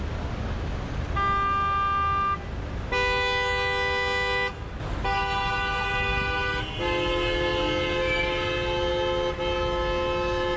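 Car horns honking in city traffic: four long, steady blasts of differing pitch, the last held for nearly four seconds, over a low road rumble.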